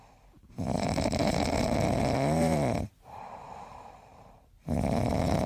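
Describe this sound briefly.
Sleeping French bulldog puppy snoring.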